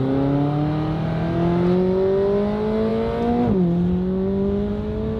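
McLaren 570S Spider's twin-turbo 3.8-litre V8 accelerating, its pitch climbing steadily, then dropping sharply at an upshift about three and a half seconds in before climbing again.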